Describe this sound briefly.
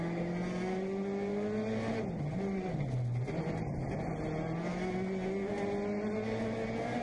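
Peugeot 208 T16 R5 rally car's turbocharged four-cylinder engine, heard from inside the cockpit at stage pace. The revs climb and drop sharply over and over with quick gear changes and lifts off the throttle.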